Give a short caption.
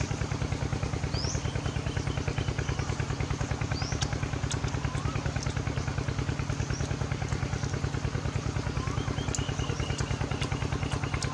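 A small engine running steadily with a fast, even, low throb that never changes.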